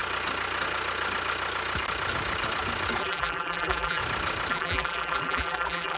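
A small motor running steadily with a thin whine. From about one and a half seconds in to near the end, water pours and splashes onto sand.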